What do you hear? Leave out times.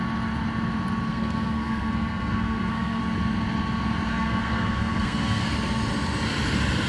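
A steady mechanical hum with constant tones, over a low street-traffic rumble.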